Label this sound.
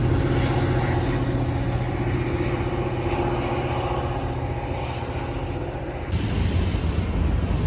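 commuter train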